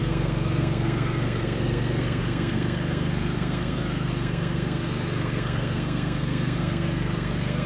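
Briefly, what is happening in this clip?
Walk-behind motor hoe (rotary tiller) with its small engine running steadily under load as its tines work the soil.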